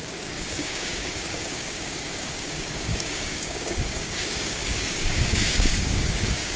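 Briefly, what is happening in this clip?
Heavy wind-driven rain from a hurricane: a steady rush of rain.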